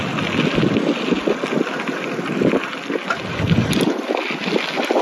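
Wind buffeting the microphone of a camera carried on a moving bicycle, coming in irregular low gusts over a steady hiss.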